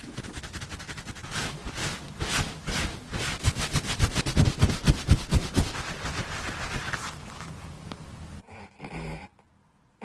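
Quick, repeated rubbing strokes of a gloved hand over a dog's fur, a fast run of brushing scratches that grows loudest midway, then fades. Near the end a short, steady sound follows a brief lull.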